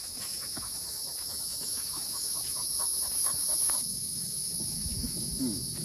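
Steady insect chorus: a continuous high-pitched buzz held at two pitches, one high and one higher still.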